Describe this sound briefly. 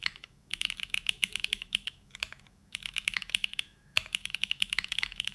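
Typing on a Vertex Arc60 60% mechanical keyboard, built plateless with no foam, with hand-lubed Gateron Oil King linear switches and GMK Bento R2 keycaps.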